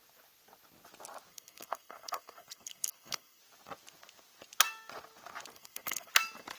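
Laptop battery pack being unlatched and pulled out of the laptop's underside: a run of irregular plastic clicks and knocks, with two louder clacks that ring briefly, about four and a half and six seconds in.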